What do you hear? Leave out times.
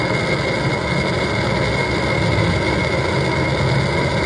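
Butane canister blowtorch burning steadily: an even hiss with a faint high whistle.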